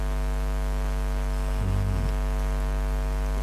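Steady electrical mains hum with a stack of evenly spaced overtones, running under the recording. A brief low voiced murmur comes about one and a half seconds in.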